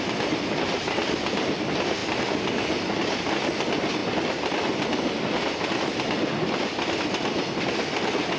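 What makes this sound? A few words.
freight train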